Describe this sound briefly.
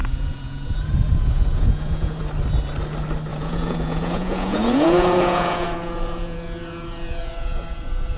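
RC model airplane's motor and propeller running at a low steady pitch.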